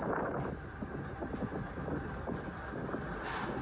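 LEGO model train running along plastic LEGO track, its wheels making irregular clicks and rattles, over a steady high-pitched whine.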